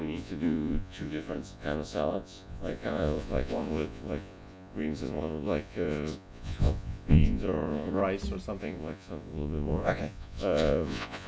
neoscenes: preparing for the ADA food
Wanganui East, New Zealand, 6 December 2010, 20:22